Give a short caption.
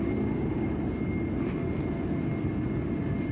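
c2c Class 720 (Bombardier Aventra) electric multiple unit running: a steady low rumble with a thin, steady high whine above it and a few faint clicks.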